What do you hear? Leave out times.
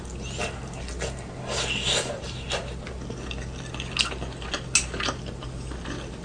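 Close-miked chewing and soft wet mouth sounds of a person eating mouthfuls of rolled omelette and Spam, with small irregular clicks and a few louder chewing patches.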